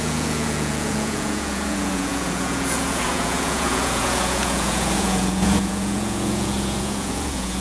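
Kenworth T660 diesel tractor-trailer passing close at a steady pace, its engine a low, even drone under the hiss of tyres on wet pavement. It is loudest a little past halfway, as the rig goes by.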